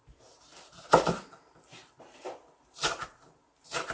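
Kitchen knife cutting ripe mango on a wooden cutting board: a few separate knocks of the blade against the board, the loudest a little over a second in.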